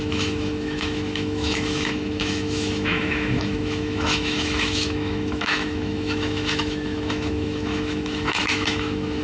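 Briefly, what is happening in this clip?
A sheet of paper being folded and creased by hand into a pleated fan: soft rustling with scattered sharp crinkles.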